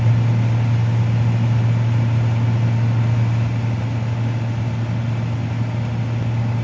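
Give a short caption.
Steady drone of a 1972 Piper Cherokee 235's six-cylinder Lycoming O-540 engine and propeller in flight during a descent, heard inside the cabin.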